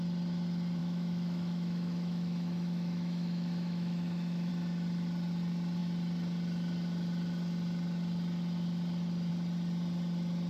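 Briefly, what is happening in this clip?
Small cut-off wheel tool cutting through the Corvette's firewall panel.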